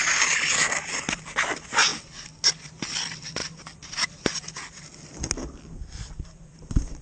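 Ice skates hissing, scraping and clicking on smooth lake ice as a skater comes to a stop close by. Near the end come deeper knocks and thumps as the model plane is picked up by hand.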